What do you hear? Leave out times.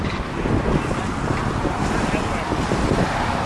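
Wind buffeting the microphone over the rush of water in the fish raceways.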